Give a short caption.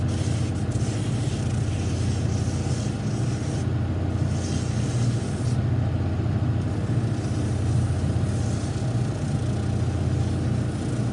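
Shoe finishing machine running with a steady motor hum while its sanding wheel grinds the edges of a new Vibram boot sole; the hissing sanding noise stops briefly several times as the boot is lifted off and set back.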